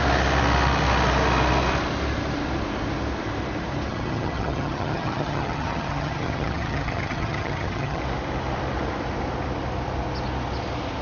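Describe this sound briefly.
Vintage tractor engines running as the tractors drive past one after another, a steady low engine drone.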